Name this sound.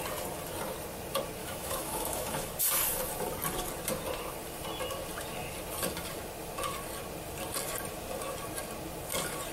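stirring spoon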